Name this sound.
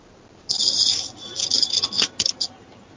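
metal jingle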